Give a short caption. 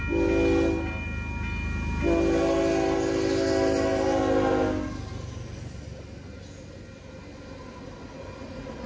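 Freight locomotive's horn sounding for the crossing: a held blast, a short one.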